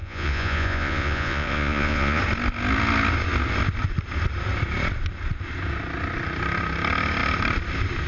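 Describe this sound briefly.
Off-road motorcycle engine ridden hard over a dirt track, heard from the bike itself, its pitch rising and falling again and again with the throttle. Heavy wind rumble on the microphone and frequent sharp knocks run through it.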